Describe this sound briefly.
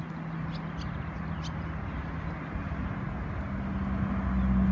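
Outdoor ambience.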